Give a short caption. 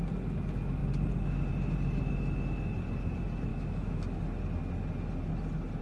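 Truck engine running and road noise heard from inside the cab while driving slowly on a gravel road: a steady low hum under a rough rumble.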